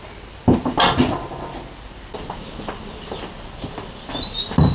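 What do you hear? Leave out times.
Mostly near silence, broken by a few faint knocks as motorcycle exhaust pipes are handled and laid on a wooden bench.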